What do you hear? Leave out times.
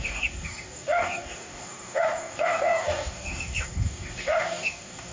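Thirteen-day-old broiler chicks calling, short cheeps repeated in clusters of one to three, about nine in all, with a couple of low, muffled rustles in between.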